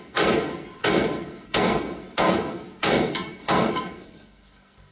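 Six hammer blows about two-thirds of a second apart on a 2008 Chevy Silverado's lower control arm. Each is a sharp metal strike that rings briefly. They are hammering the old lower ball joint out of the arm, and the joint is starting to move.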